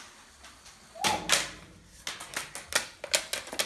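Toy flying butterfly released by hand and fluttering through the air, with a loud sharp clatter just over a second in, then a run of irregular quick clicks and taps as it flaps and comes down onto a wooden floor.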